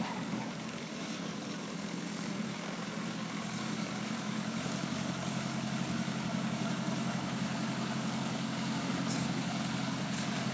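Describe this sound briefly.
Massey Ferguson 165 tractor's four-cylinder Perkins diesel engine running steadily as the tractor drives, growing louder as it comes closer.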